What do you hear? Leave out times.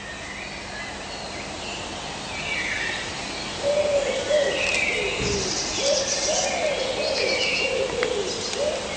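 Outdoor birdsong: scattered high chirps and trills.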